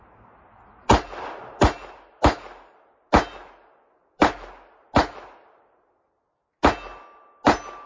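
Ruger LCR eight-shot .22 LR revolver firing Winchester Super X bulk ammunition: eight sharp shots at an uneven pace over about seven seconds, emptying the cylinder with no misfire. A faint ringing tone lingers after the last two shots.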